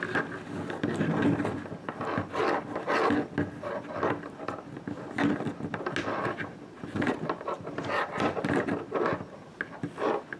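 Paracord rubbing and sliding as it is drawn through a loop and cinched into a cobra knot against a plastic buckle: irregular scraping and rustling handling noise, with a few sharper ticks.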